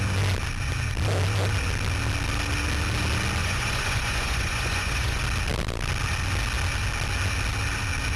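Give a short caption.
Sports car driving at a steady speed, heard from a hood-mounted camera: a steady low engine drone under heavy wind rush on the microphone.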